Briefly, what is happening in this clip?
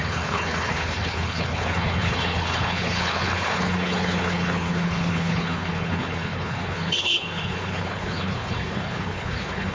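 Steady city street traffic: a continuous low drone of vehicle engines whose pitch shifts slowly as traffic idles and moves, with a few brief higher sounds in between.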